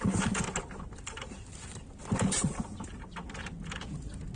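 Yamaha RX 135 two-stroke single being kick-started: two clattering kicks, about half a second in and again about two and a half seconds in, and the engine does not catch. The rider suspects the fuel tap is shut.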